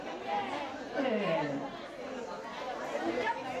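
Speech only: a man talking into a microphone, with other voices talking over it.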